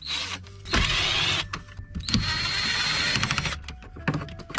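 Cordless drill-driver with a 7 mm socket spinning out the screws that hold the e-brake and hood release handles, in two short runs: one about a second in, a longer one from about two seconds. A few light clicks near the end.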